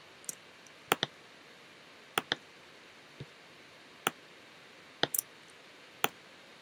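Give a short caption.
Computer mouse buttons clicking at irregular intervals, sharp single clicks and quick pairs of clicks, over faint room hiss.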